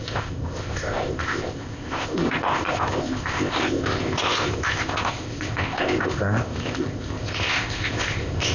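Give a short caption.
Voices talking in bits and snatches that the recogniser did not catch, with scattered sharp clicks and knocks throughout.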